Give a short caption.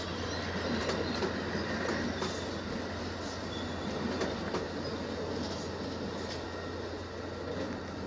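Amtrak Superliner bi-level passenger cars rolling past on steel rails, the wheels clicking over the rail joints.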